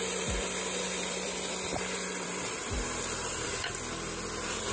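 Mutton and bottle gourd sizzling in a pressure cooker pot: a steady frying hiss that starts suddenly, with a single sharp click a little before four seconds in.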